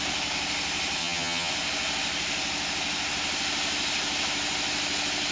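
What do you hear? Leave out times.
Engine-driven band sawmill running, its blade sawing mango wood lengthwise into planks: a steady engine drone under the hiss of the saw in the cut.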